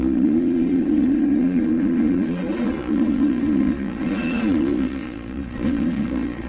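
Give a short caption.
Kawasaki KX250XC dirt bike engine being ridden hard, its note rising and falling over and over as the throttle is opened and closed and the gears are worked.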